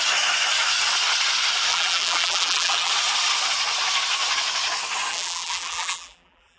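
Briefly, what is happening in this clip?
Compressed air hissing loudly from a hose nozzle worked at a car's engine bay, with a whistling tone that slowly falls.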